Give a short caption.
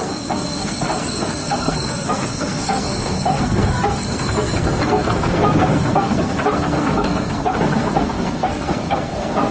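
Achenseebahn steam locomotive No. 2, a small metre-gauge rack-railway tank engine, running slowly: steam hissing with quiet rhythmic exhaust beats and wheels clicking on the rails.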